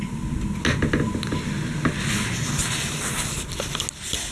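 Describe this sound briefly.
Handling noise from a handheld camera being moved close over a paper book page: a few sharp clicks.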